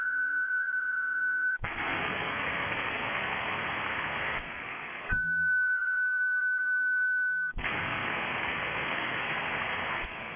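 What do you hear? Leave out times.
Moonbounce (EME) echo-test cycle from an amateur radio station running WSJT echo mode.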